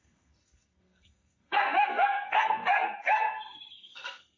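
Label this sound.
dog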